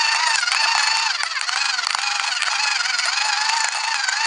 Close-recording of an electric pepper mill.
electric, motorized, pepper-mill